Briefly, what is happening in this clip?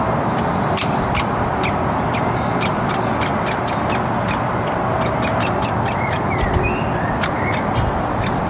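Woodpecker fledgling and parent at the nest hole during a feeding.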